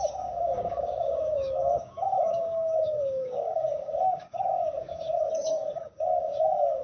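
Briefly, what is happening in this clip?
A caged spotted dove (terkukur) cooing over and over in long runs of calls.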